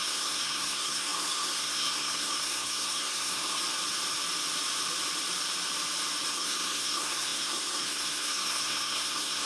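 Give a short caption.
Band sawmill running steadily: a continuous high-pitched mechanical whine and hiss from the band saw's blade and drive.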